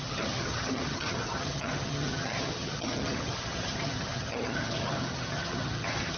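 Wooden spoon stirring a thick tomato-sauce mixture in a stainless steel pot, with irregular scrapes against the pot, over a faint steady sizzle of the food cooking on the gas stove.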